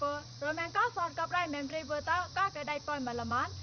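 A woman speaking steadily, her pitch rising and falling sharply on each syllable, with a faint steady low hum underneath.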